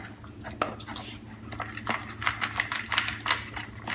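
A dog eating from a plastic bowl: a run of irregular chewing and crunching clicks, with the food knocking against the bowl.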